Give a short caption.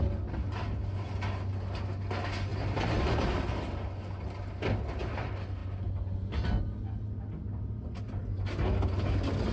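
Diesel engine of a Komatsu 200 excavator running steadily under load, with bursts of crunching and clattering demolition debris several times as the house is torn down and loaded.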